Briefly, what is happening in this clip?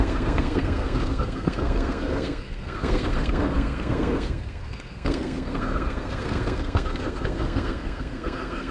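Downhill mountain bike ridden fast down a dirt trail: tyres rumbling over dirt and rocks and the bike rattling, with wind rushing on the camera's microphone. The noise rises and falls with the terrain and drops away briefly several times.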